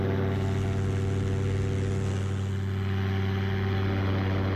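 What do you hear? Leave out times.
Paramotor engine and propeller running at a steady cruise throttle, the pitch holding constant. Wind hiss rises over it for stretches and falls away again.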